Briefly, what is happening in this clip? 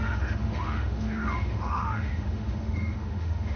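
Freight trains passing close: Union Pacific diesel locomotives drone low and steady as they come alongside, while a string of autorack cars rolls by on the adjacent track with a constant noise of steel wheels on rail.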